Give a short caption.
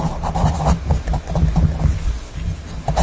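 Pencil scratching on paper in quick back-and-forth colouring strokes, coming in bursts with short pauses.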